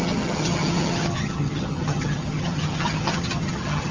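Steady low rumble of an Airbus A320's cabin air conditioning during boarding, with scattered light clicks and knocks.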